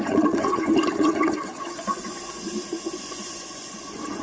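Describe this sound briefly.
Scuba diver breathing through a regulator underwater.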